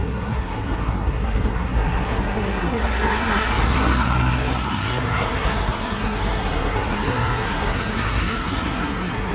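City street traffic: cars running past at an intersection, a steady low rumble that swells as a vehicle passes about two and a half to four and a half seconds in.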